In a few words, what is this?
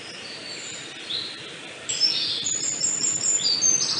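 bird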